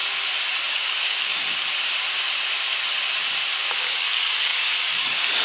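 Steady rushing hiss of air in the cockpit of a Gulfstream G-IV jet in climb: airflow and air-conditioning noise on the flight deck.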